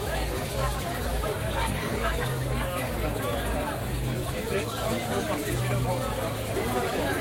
open restaurant area on place Jemaa El Fna, sound of steam and cooking pots, kitchen and restaurant ambience
(Sony PCM D50, OKM2)
Morocco, 24 February 2014